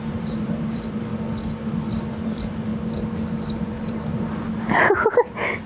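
Scissors snipping through cotton T-shirt fabric, quick repeated cuts about three a second, then a brief louder sound about four and a half seconds in.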